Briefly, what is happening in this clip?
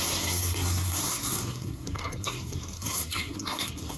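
Close-up mouth sounds of someone eating seafood-boil shrimp and sausage: wet chewing and lip-smacking with irregular small clicks.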